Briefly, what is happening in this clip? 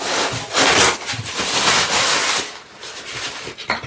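Something rinsed under a running tap.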